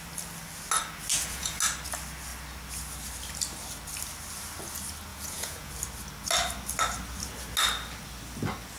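Metal scissor blades clinking against a glass jar while pressing steel wool down into it. There are three sharp taps about half a second in and three more around six and a half seconds in.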